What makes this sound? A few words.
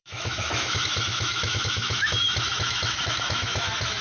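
engine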